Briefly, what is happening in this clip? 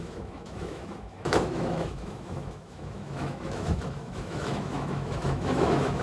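Latex balloons rubbing against each other as they are handled and pressed into a balloon-ring frame.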